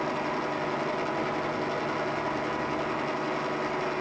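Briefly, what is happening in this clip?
Helicopter in level flight: a steady engine-and-rotor drone with constant whining tones, unchanging in level.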